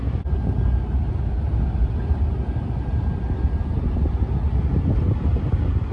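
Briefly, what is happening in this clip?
A vehicle driving on a rough dirt road: a steady low rumble of engine and tyres, with wind buffeting the microphone and occasional low knocks from bumps.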